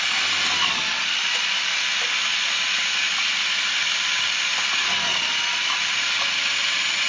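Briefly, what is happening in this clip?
Food processor motor running on low with its shredding disc, grinding cauliflower florets into cauliflower rice. It is a steady whirring hum.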